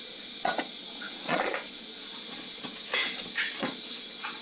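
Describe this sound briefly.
A few light, scattered knocks and taps of a chapati board and hand against a non-stick frying pan as rolled chapati dough is laid into the dry pan and spread flat, over a faint steady hiss.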